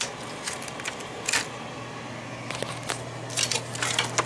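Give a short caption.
Irregular plastic clicks, taps and knocks from hands working on an Epson L1300 inkjet printer's ink tube bundle and damper assembly, over a steady low hum.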